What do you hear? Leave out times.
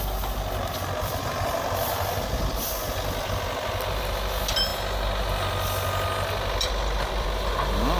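Yanmar AW82V crawler combine harvester's diesel engine running steadily as the machine drives onto a tractor's flat deck, with scattered sharp clanks.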